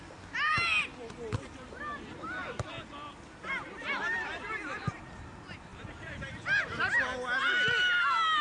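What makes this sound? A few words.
shouting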